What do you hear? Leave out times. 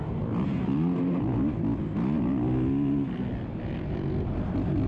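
Onboard sound of a 450-class racing quad's engine at race pace, revving up and falling back again and again as the throttle is opened and closed, with a few brief drops where the throttle is shut off.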